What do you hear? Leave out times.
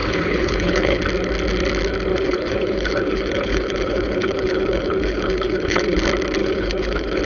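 Dense road traffic of motor scooters and cars running close alongside a bicycle, a steady mix of small engines over a low, fluctuating rumble.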